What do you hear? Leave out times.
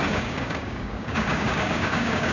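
CSX auto rack freight cars rolling past at close range.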